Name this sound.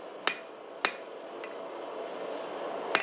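hammer on anvil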